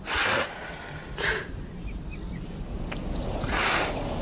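Gorilla breathing in three short huffs of breath. The first, about half a second in, is the loudest.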